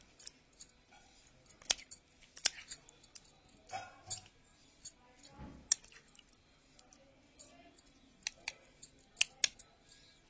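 Steel spoon stirring boiled potatoes through thick green chutney in a glass bowl: scattered light, irregular clinks and scrapes of the spoon against the bowl.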